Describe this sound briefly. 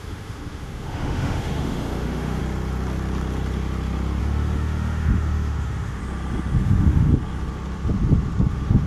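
A small two-wheeler engine running steadily under way.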